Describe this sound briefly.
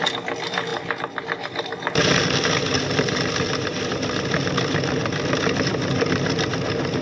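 Metal meat grinder crushing candy into powder.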